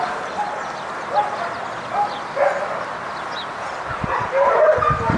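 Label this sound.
dog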